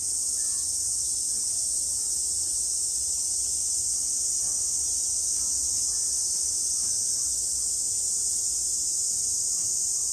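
A steady, high-pitched insect chorus drones on without a break, over a low rumble.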